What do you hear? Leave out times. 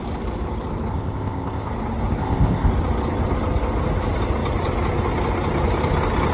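Diesel engine of a 2006 Freightliner Columbia truck idling steadily.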